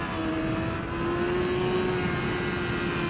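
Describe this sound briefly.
BMW S1000RR inline-four race engine heard from on board at track speed, its revs rising and falling through the corners over wind rush.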